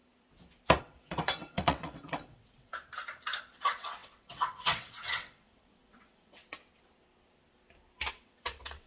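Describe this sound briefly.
Kitchen handling clatter: a rum bottle, a measuring cup and a glass blender jar knocked and set down on a countertop. There are a few single knocks.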